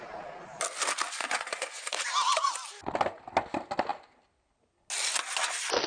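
Skateboard deck and wheels clattering and knocking on hard ground in rapid sharp strikes. They stop for about half a second of silence past the four-second mark, then start again.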